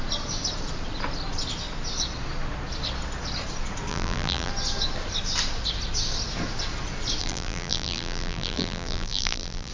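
Small birds chirping over and over, short high calls repeating throughout, over a steady low background rumble.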